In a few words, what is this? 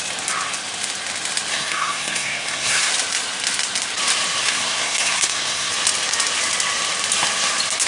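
rice pounder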